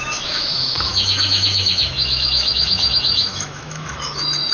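Crickets chirping: long trills of rapid high-pitched pulses, one after another, with a low hum underneath.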